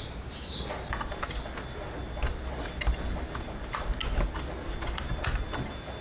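Small irregular clicks and taps of fingers handling a model car, its parts knocking and clicking under the fingers.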